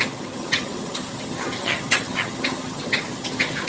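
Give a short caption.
A cat's claws tapping and scratching on mirror glass as it paws at its reflection: faint, quick runs of sharp ticks with short pauses between them.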